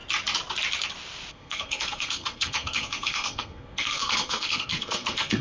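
Fast typing on a computer keyboard: quick runs of keystrokes, broken by two short pauses about one and a half and four seconds in.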